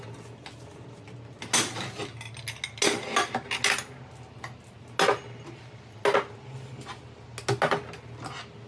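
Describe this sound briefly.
Ceramic dishes and bowls clinking and knocking against each other as they are set into a kitchen drawer: many sharp, irregular clinks, some in quick clusters.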